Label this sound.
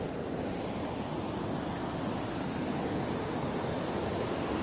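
river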